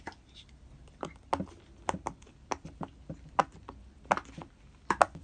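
Silicone bubbles of a pop-it fidget toy pressed in one after another with the fingers: a string of short sharp pops at an uneven pace, about two a second.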